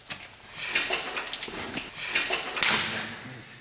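A caver squirming through a tight passage of wet clay: irregular scraping and squelching of mud-covered overalls against rock, with strained breathing. The loudest sound is a short hissing rush about three seconds in.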